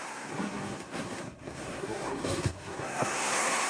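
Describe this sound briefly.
Air rushing out of an inflated ORTOVOX AVABAG LiTRIC avalanche airbag as the bag is pressed down by hand, the deflation tool holding the system box open for deflation.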